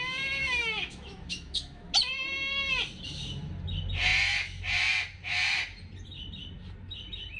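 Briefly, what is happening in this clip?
Brahminy kite calling.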